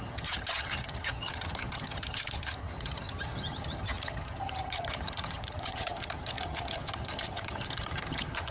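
Wood campfire crackling, with irregular small sharp pops, under a pot of water being heated. Faint bird chirps are heard in the background near the middle.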